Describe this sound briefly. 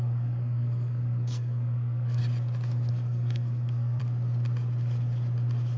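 Motorized display turntable running: a steady low hum.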